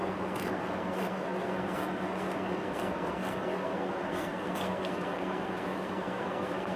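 Scissors cutting through layers of fabric and stabilizer, a series of short snips at uneven intervals over a steady low hum.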